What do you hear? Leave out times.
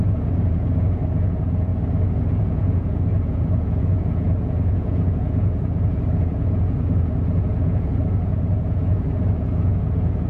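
A ship's diesel engine running steadily: a constant low drone with a strong deep hum.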